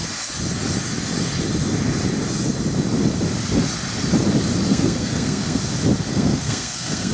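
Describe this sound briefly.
LMS Royal Scot class steam locomotive moving off with its cylinder drain cocks open, giving a loud, continuous hiss of steam with a few brief lulls.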